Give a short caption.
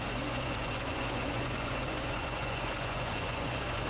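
Engine-driven harvest machinery running steadily: a constant engine drone with a steady high-pitched whine over it.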